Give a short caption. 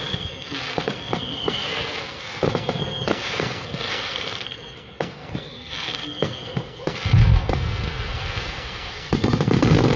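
Aerial fireworks display: a rapid run of sharp bangs and crackles from shells bursting.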